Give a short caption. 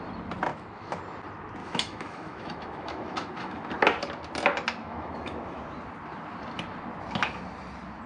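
Scattered clicks, taps and light knocks at irregular intervals as hands work a rubber clutch hose and its hooked metal bracket out through a motorcycle's frame, the hooks catching on cables.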